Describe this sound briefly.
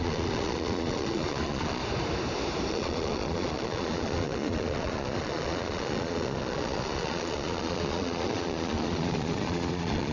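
Ocean surf breaking and washing on a sandy beach, a steady rushing noise that swells and eases slowly, with wind rumbling on the microphone.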